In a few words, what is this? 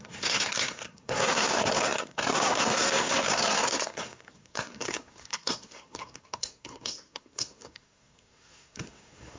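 crinkling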